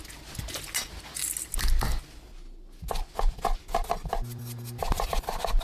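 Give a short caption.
Kitchen knife cutting produce on a wooden cutting board: a string of sharp knife strikes and slicing sounds, irregular and in clusters.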